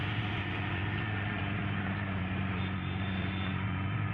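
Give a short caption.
Car engine running steadily with tyre and road noise while driving through city traffic, heard from inside the car.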